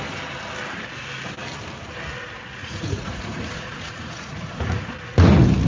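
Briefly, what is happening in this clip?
Hand-milking a Jersey cow: faint streams of milk squirting from the teats into a plastic bucket.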